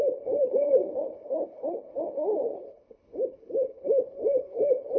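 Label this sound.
owl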